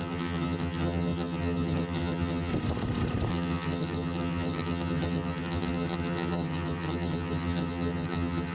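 Daihatsu Taruna EFI engine idling steadily while its idle air-fuel mixture (CO) screw is being turned to find the highest idle speed.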